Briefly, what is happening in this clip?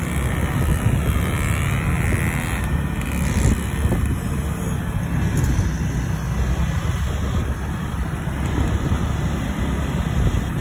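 Motorcycle engines and road traffic heard from a moving motorcycle in dense traffic: a steady, loud low rumble.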